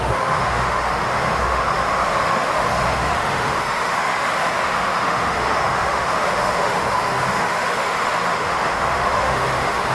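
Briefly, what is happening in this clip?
KiHa 101 diesel railcar.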